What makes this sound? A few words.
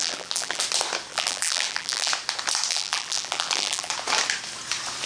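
plastic bag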